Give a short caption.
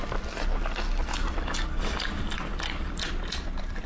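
Close-miked eating of chicken: biting and chewing.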